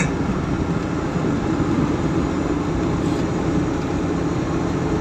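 Steady engine and road noise heard from inside a moving vehicle's cabin.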